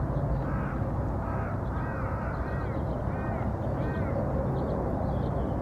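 A bird calling repeatedly in the distance: a run of short calls that rise and fall in pitch, a little more than one a second, dying away about two-thirds of the way through, over a steady low background hum.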